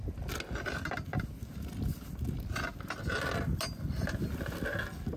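Metal skimmer scraping and clinking against an enamel plate as thin squares of dough are pushed off it into a pot of boiling water, then a short metallic ring as the skimmer knocks the aluminium pot near the end. A steady low rumble runs underneath.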